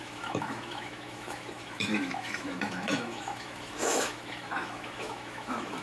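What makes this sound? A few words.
handling noise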